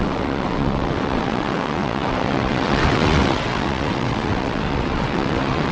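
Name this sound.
ocean waves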